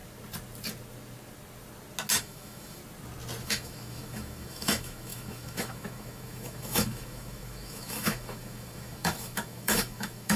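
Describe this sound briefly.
Small knife clicking and tapping against a tiny wooden cutting board while an onion is peeled and chopped.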